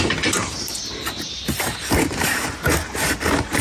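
Cardboard box being pulled open and torn by hand: irregular crackles, scrapes and knocks of the flaps being bent back.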